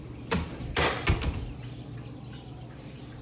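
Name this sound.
knock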